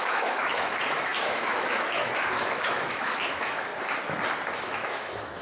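Audience applauding, a dense clapping that slowly dies down towards the end.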